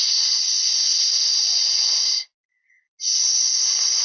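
Two long, steady "shhh" hisses made by a person imitating a snake's hiss, each about two seconds long, with a short pause between.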